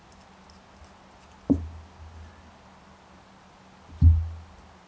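Two dull thumps about two and a half seconds apart, the second louder, with a few faint clicks of small metal parts, as a small-engine carburetor is handled and its float bowl bolt is taken out by hand.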